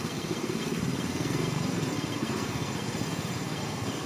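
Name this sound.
motorcycle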